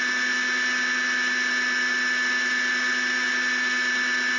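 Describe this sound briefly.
Blendtec Designer 625 blender motor running with no jar on, on a timed cycle.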